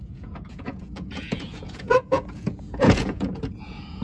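Steady low outdoor rumble with phone handling noise and scattered knocks, a loud thump about three seconds in, and a short high-pitched sound just before the end.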